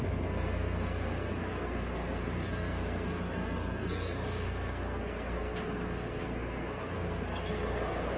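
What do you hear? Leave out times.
Distant train approaching on the line, heard as a steady engine drone with a humming tone.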